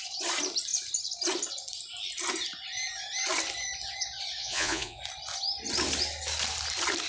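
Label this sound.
hand milking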